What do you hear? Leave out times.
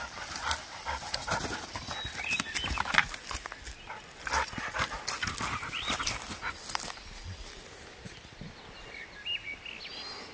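Dogs panting and sniffing at a pile of split firewood.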